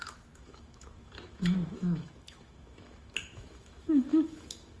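Crisp dill pickle slices being bitten and chewed: a handful of sharp, separate crunches, the loudest a little over three seconds in. Two brief murmured voice sounds come in between.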